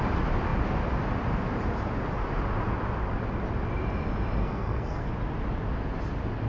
John Islip St, Westminster, London, UK - Street Ambience - Parade Ground, Millbank
Recording street ambience in Chelsea College of Art parade ground using ambisonic microphone by reynolds microphones